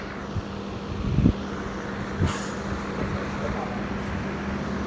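Steady machinery hum in a workshop hall, with a dull knock about one and a half seconds in and a sharper metallic knock a second later.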